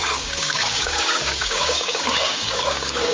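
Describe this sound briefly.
Chicken stock pouring in a steady stream from a glass measuring cup into a hot enamelled cast-iron Dutch oven, splashing over the browned onion, garlic and flour on the bottom.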